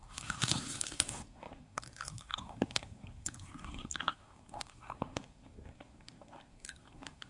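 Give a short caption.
Freeze-dried strawberries being bitten and chewed close to the microphone.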